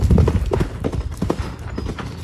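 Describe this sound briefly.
Horse's hoofbeats at a canter on sand arena footing.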